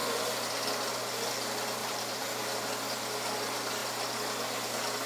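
Dayton horizontal metal-cutting bandsaw running steadily as its blade feeds slowly through a 4-inch round bar under hydraulic feed, a steady motor hum with an even hiss from the cut. The operator takes the bar for cast iron because it cuts relatively quickly.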